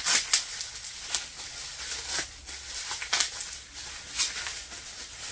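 Clear plastic bag and packing wrap crinkling and rustling in the hands as a small part is unwrapped, in short crackles roughly once a second.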